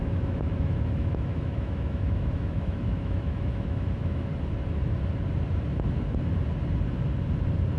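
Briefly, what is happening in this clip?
Steady low rumble of tyre and road noise from inside a moving car's cabin at highway speed.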